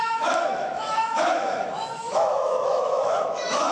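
A large group of soldiers' voices chanting loudly in unison in a large hall, in drawn-out phrases of about a second each.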